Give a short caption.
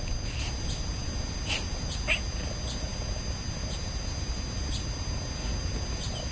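A saluki and a cat play-fighting on grass: a few small clicks and scuffles from mouthing and pawing over a steady low background rumble.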